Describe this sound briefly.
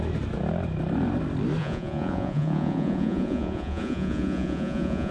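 Enduro motorcycle engine revving again and again, its pitch climbing in sweeps as the throttle is opened and dropping back between them, with some stretches held at a steady pitch.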